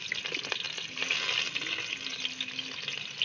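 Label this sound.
frying onions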